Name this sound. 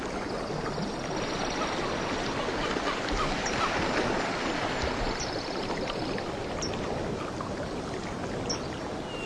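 ambient noise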